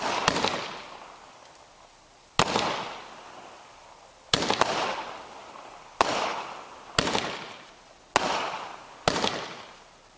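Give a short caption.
Consumer fireworks finale cake firing shot after shot.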